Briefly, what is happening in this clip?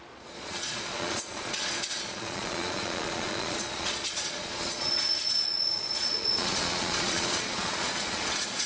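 Steel circular saw blades clinking and clanking against each other and a steel wire basket as they are handled and stacked, many short metallic knocks over steady factory noise.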